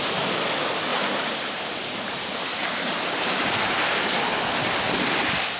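Small Black Sea waves washing onto the shore, with wind on the microphone; the surf swells and eases in the second half.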